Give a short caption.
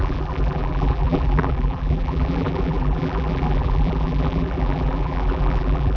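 Steady wind rush on the microphone of a camera on a road bike descending at about 47 km/h, loudest in the low range, with a few brief clicks or rattles.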